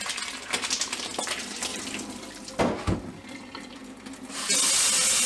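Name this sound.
kitchen tap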